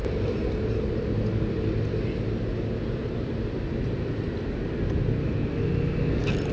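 A steady low engine drone that grows slowly louder. Near the end a hiss sets in on top of it.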